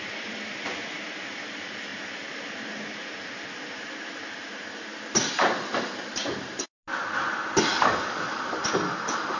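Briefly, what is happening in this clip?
Running noise of an aluminium-profile saw and machining line.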